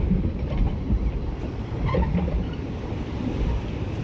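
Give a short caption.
Wind buffeting the microphone over choppy sea water slapping against a kayak's hull.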